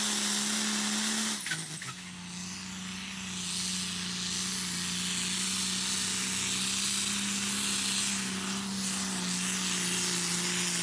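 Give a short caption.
Tractor engine pulling a sled, running hard at a steady pitch.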